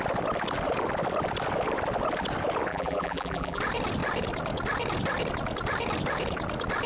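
A dense, jumbled din of many soundtracks layered over one another, blurring into a steady, loud wash of noise with no clear voice or tune standing out.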